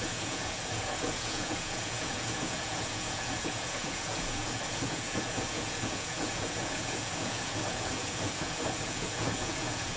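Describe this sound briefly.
LG 9 kg Inverter Direct Drive front-loading washing machine filling for its first rinse.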